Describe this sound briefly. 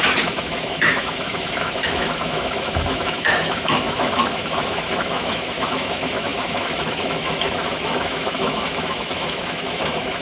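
Beef stew bubbling in a wide pan on the stove: a steady boiling hiss, with a few sharp clicks now and then.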